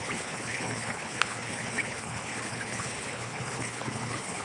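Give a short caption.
Water lapping and trickling against a moving kayak's hull as a steady wash.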